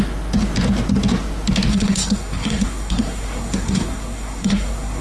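Typing on a computer keyboard: a steady run of uneven key clicks.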